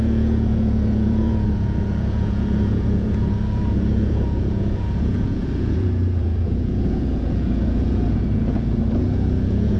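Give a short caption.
ATV engine running under way, its pitch rising and falling as the throttle is worked, heard close from the rider's own quad.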